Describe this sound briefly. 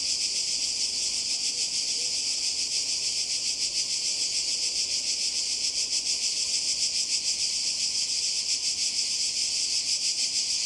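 A dense chorus of cicadas shrilling without a break, a steady high-pitched buzz with a fast flutter in it.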